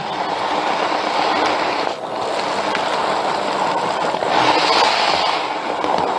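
N-gauge model train running along its track, a steady rushing of motor and wheels on the rails heard from a camera riding on the train, briefly dipping about two seconds in and growing brighter and hissier a little before the end.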